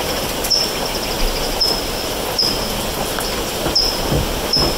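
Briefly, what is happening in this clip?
A cricket chirping steadily and faintly.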